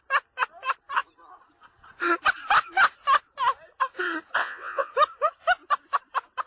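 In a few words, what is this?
laughter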